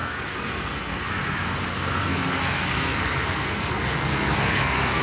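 Steady outdoor background hum that grows louder toward the end, with a few short, faint bird calls near the start.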